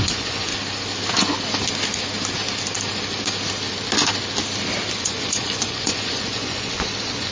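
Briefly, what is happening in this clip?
Small plastic LEGO pieces clicking and tapping as they are handled and pressed together, about eight scattered sharp clicks over faint room noise.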